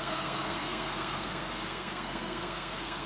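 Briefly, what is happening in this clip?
2003 Honda Pilot's 3.5-litre V6 idling steadily.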